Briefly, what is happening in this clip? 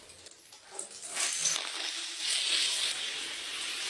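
A long chain of domino blocks toppling one after another.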